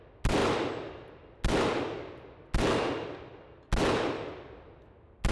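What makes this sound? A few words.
rifle gunshots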